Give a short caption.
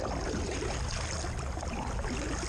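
Water splashing and lapping around a kayak.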